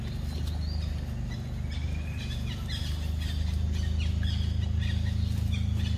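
Small birds chirping over a steady low hum, which grows louder about three and a half seconds in.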